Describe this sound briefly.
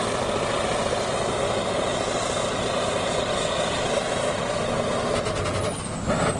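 Kirovets K-700A tractor's turbocharged diesel engine running flat out under full load while it pulls a weight-transfer sled, its pitch sagging as the load builds.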